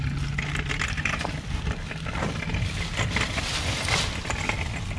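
Dry leaves crunching and rustling in a quick, irregular patter of crackles as puppies scramble through them.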